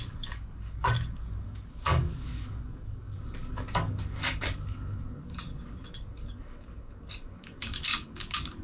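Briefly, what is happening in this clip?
Hand tools and metal coilover strut parts clinking and knocking irregularly as the strut's top fittings are worked loose and handled, with a few louder clanks.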